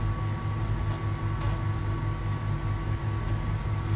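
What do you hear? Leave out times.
A steady machine hum with a thin high tone running through it, broken by a few faint clicks.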